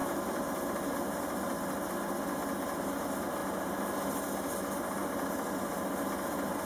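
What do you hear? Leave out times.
Einhell wood lathe running steadily with a strip of sandpaper held against the spinning beech blank, giving a constant motor hum under a rushing hiss.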